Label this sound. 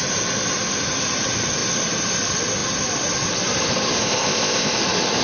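steam locomotive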